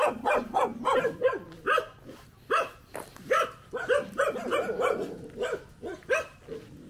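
A dog barking repeatedly in short barks, about two a second, stopping shortly before the end.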